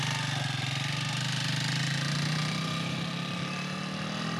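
Small motorcycle engine running steadily under way, with a fast rattling pulse. Its pitch climbs a little through the second half.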